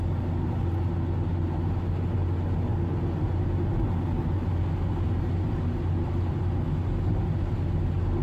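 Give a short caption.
Steady road and engine noise of a car cruising at highway speed, heard from inside the cabin: a loud, even low drone with no break.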